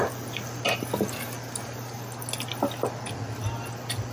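Wooden spoon stirring a thick lentil, tomato and carrot mixture in a stainless steel pot: wet squelching with several short knocks and scrapes of the spoon against the pot at irregular times.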